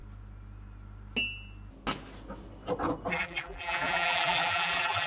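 A spoon clinks once against a ceramic mug, followed by a few light handling clicks. Then, from about three and a half seconds in, a steady hiss of near-boiling water runs from a boiling-water tap into the mug.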